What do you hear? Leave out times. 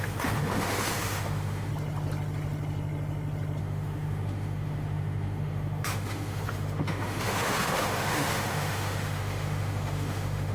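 A boat's engine idling steadily underneath.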